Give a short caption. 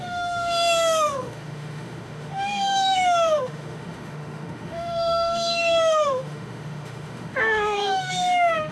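Repeated meowing.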